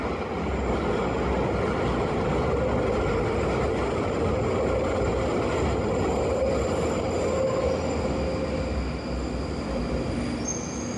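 London Underground Northern line 1995 Stock tube train running into the station and slowing alongside the platform: a loud, steady rumble and rush of steel wheels on rail. High wheel squeals start near the end as it brakes.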